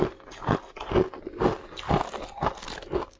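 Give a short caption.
Blue-tinted ice cubes being bitten and chewed: a dense, continuous run of sharp cracks and crunches as the ice breaks between the teeth, with only brief pauses.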